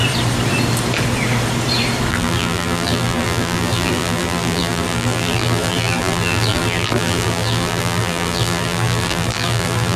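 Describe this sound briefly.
Outdoor ambience: small birds chirping on and off over a steady low hum, with a few faint clicks.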